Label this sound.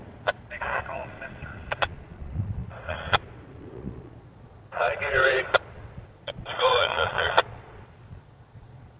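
scanner radio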